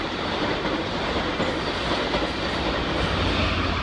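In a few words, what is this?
train horn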